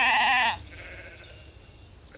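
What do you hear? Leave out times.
Sheep bleating.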